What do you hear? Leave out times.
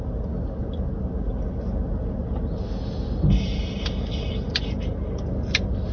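A child sipping from a drink can.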